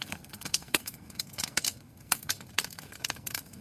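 Fire burning inside a ceramic kiln during its firing, crackling with many irregular sharp pops.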